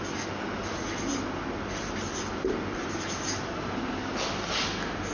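Marker pen writing on a whiteboard: faint, intermittent squeaky scratches of short pen strokes, with one light knock a little before halfway.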